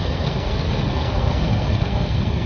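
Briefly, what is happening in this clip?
Passenger coaches of a steam-hauled train rolling slowly past on the rails: a steady low rumble with a few faint clicks.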